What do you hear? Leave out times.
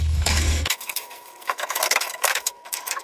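Irregular plastic clicks, snaps and knocks of a Toyota Tundra's front grille and its retaining clips being worked loose by hand.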